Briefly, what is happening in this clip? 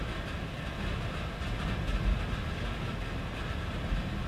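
Steady rain falling on a tin roof, with a low continuous rumble underneath.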